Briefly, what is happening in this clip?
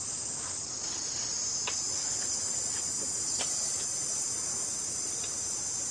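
Steady high-pitched chorus of insects shrilling.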